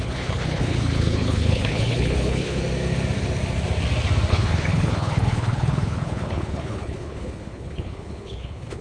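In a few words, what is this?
motor vehicle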